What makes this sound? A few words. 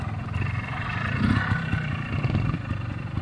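motorcycle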